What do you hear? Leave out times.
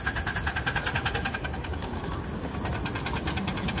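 Miniature steam locomotive running past, its exhaust beating in a rapid, even rhythm over a steady hiss, with its passenger carriages running on the rails.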